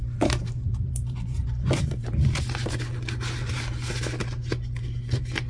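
Paper bills and a clear plastic A6 cash binder being handled: soft rustling and a few light clicks over a steady low background hum.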